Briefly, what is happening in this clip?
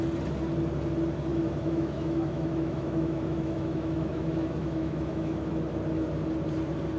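LiAZ-5293.54 city bus driving, heard from inside the passenger cabin: engine and running gear at speed with a steady whine over the road noise.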